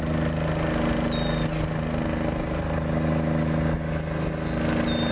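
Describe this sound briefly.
Ship's engines running at a steady drone, a deep hum with a slight regular throb, heard from the open deck over the rush of wind and water.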